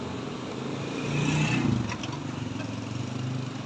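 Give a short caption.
Engine and road noise from a vehicle riding along a street, with other traffic passing.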